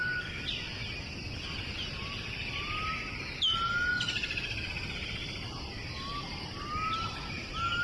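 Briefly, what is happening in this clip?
Outdoor ambience of birdsong over a steady high insect drone.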